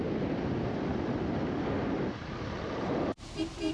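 Wind rushing over the microphone with the road noise of a vehicle driving along, a steady dense rumble. It cuts off suddenly a little after three seconds in, and a short voiced sound follows.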